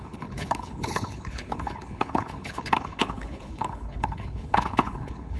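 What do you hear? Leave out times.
Handball rally.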